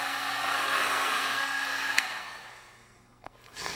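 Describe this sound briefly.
Electric heat gun switched on.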